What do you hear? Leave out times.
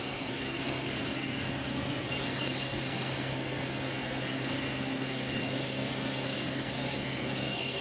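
Loud, steady drone of engine and turbine machinery during aircraft refuelling.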